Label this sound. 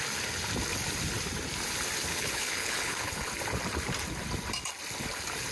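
frying oil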